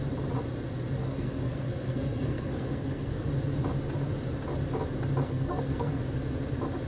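Motor vehicle running steadily with a low hum, with a few light knocks or rattles in the second half.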